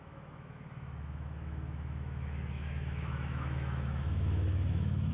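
A motor vehicle going by on the road, its engine hum growing louder over a few seconds and loudest near the end.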